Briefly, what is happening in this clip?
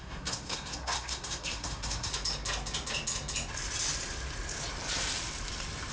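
Chopsticks stirring quickly in a bowl or pan, a fast run of light clicks.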